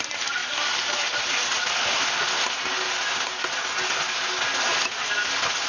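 Sliced potatoes sizzling as they fry in a pan, with the scrape and occasional knock of a wooden spatula turning them.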